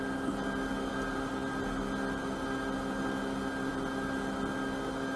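Steady hum of a stationary electric locomotive, heard inside its cab: a low drone with several held tones over a faint hiss.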